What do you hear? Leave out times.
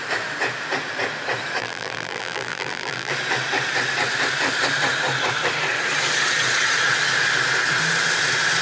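LNWR 'Coal Tank' 0-6-2 tank steam locomotive working a train toward and past the listener.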